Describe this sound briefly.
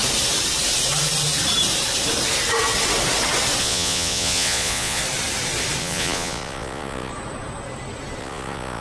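Steady hissing machine noise of a robotic car-body assembly line.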